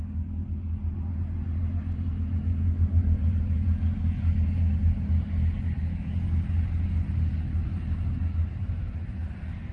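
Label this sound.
rumble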